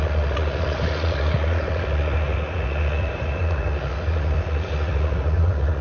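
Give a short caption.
An engine running steadily with a low hum.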